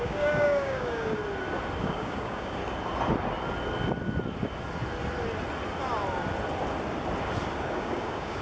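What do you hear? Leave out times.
Wind buffeting the microphone in uneven gusts.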